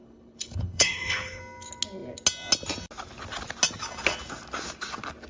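A metal measuring spoon strikes the stainless steel mixing bowl twice, about a second and a half apart, and the bowl rings on after each strike. It is followed by a busy run of scraping and small clicks from stirring the dry ingredients in the bowl.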